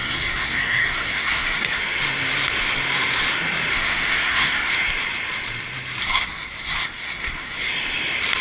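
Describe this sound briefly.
Surf washing on the shore as a steady rush, heard through a waterproof GoPro housing, with irregular sharp clicks and knocks from the housing swinging on its neck cord.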